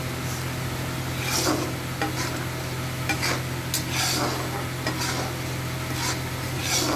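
A spatula stirring chickpea curry in a non-stick pan, with short scrapes against the pan every second or so over a steady low hum.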